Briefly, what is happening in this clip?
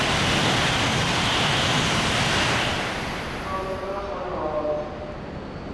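Tohoku Shinkansen E5 series Hayabusa coupled to an E6 series Komachi passing straight through the station at very high speed.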